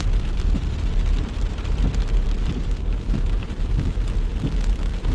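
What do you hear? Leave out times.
Steady rain falling on a car as it drives, many small drop hits over a low, steady rumble from the car and road.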